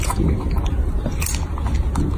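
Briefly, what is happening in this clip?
Baby macaque biting and chewing a strawberry: many small wet clicks and smacks of mouth and fruit, over a steady low hum.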